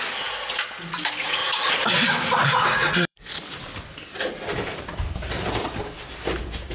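Scraping, shuffling and knocking as a caver in an oversuit squeezes through a tight rock crawl, with close camera handling noise. The sound breaks off for an instant about three seconds in, then carries on with a low rumble under the scraping.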